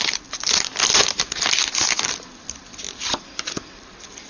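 Foil wrapper of a Pokémon Next Destinies booster pack crinkling and tearing as it is ripped open, in quick loud bursts over the first two seconds, then only faint rustling.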